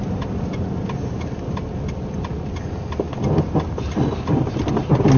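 Vehicle running on a snow-covered road, heard from inside the cabin: a steady low rumble of engine and tyres with scattered light clicks, growing louder and more uneven in the last two seconds.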